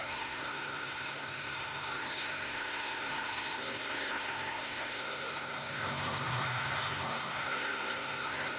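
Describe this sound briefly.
Blade mCP X micro electric collective-pitch RC helicopter hovering.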